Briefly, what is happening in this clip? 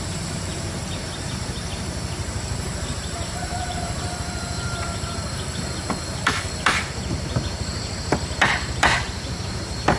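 Insects droning steadily at a high pitch.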